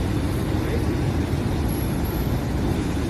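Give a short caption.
Steady low rumble of nearby road traffic, with no distinct events.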